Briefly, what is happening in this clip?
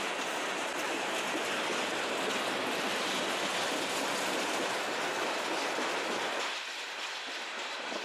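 Freight cars of a passing manifest train (steel coil cars, covered hoppers and open gondolas) rolling by close at hand: a steady rumble of steel wheels on rail with clickety-clack over the joints.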